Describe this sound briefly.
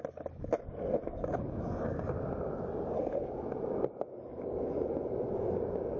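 Skateboard wheels rolling over concrete, a steady rumble.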